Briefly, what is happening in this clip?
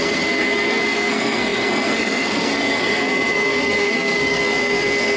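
Hoover SteamVac Dual V upright carpet cleaner running on a rug, a loud steady motor whine with a high tone held throughout.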